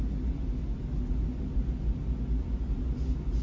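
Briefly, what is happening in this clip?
A cat meowing over and over, a string of drawn-out meows that rise and fall in pitch.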